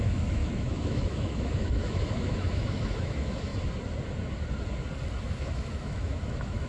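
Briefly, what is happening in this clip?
Twin-engine jet airliner on approach.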